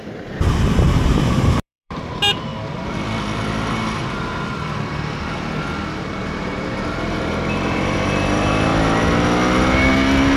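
KTM Duke motorcycle engine accelerating, its pitch rising steadily for several seconds until a gear change near the end. A short beep comes about two seconds in.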